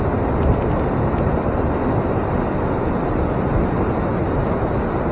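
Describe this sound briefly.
River water pouring over a weir and churning in the pool below: a steady, low roar.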